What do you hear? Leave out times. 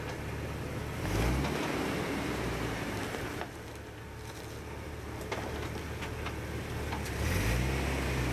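A Jeep Wrangler's engine revs up and drops back again and again as the Jeep crawls over a boulder, its revs rising and falling several times.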